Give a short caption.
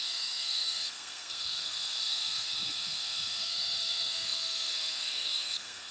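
A handheld electric power tool runs against metal with a loud hiss, in long stretches broken by short pauses.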